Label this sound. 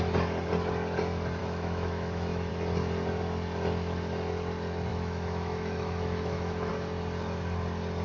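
boat engine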